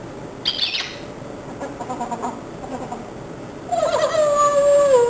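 Pet parrot vocalizing: a short shrill squawk about half a second in, then soft mumbling chatter, then a longer drawn-out call that slowly falls in pitch near the end.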